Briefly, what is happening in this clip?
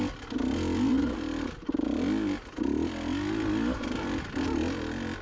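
KTM dirt bike engine revving in repeated short bursts of throttle, dropping back between each one, as it climbs over a rocky trail.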